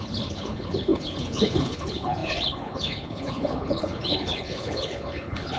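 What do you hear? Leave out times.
Small birds chirping in many short, high calls over a faint steady background hiss.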